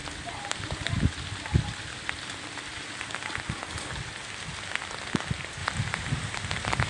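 Icy rain falling: a steady hiss of rain with many sharp, irregular ticks of ice pellets striking hard surfaces, and a few low thumps about one and a half seconds in.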